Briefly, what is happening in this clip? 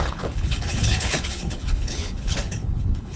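Light clinks and knocks of metal camp cookware being handled, a small alcohol stove and canteen cups.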